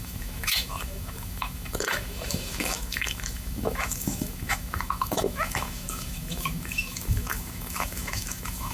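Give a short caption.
Corgi mother licking and mouthing her newborn puppy to clean it, a faint run of irregular wet smacks and clicks with a few sharper clicks.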